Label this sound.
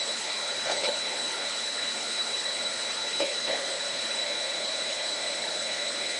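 electric motor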